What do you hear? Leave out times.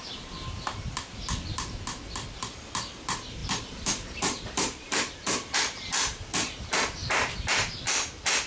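Farrier's hammer striking a steel horseshoe on a horse's hoof.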